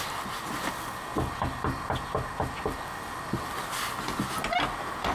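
Knocking on a wooden door: about seven quick, even raps, roughly four a second, starting a bit over a second in.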